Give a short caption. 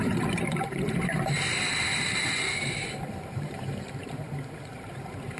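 A scuba diver breathing through a regulator underwater.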